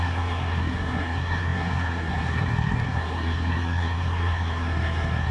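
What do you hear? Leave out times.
Mahindra 3525 tractor's diesel engine running steadily while the tractor drags a box blade through loose dirt.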